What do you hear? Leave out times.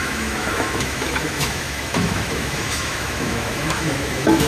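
Pickle cooking-and-mixing machine stirring ginger in hot oil.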